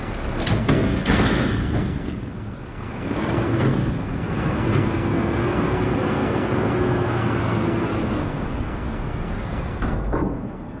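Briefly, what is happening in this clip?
Front-load garbage truck working a dumpster: the engine revs up and down to drive the hydraulic lift arms.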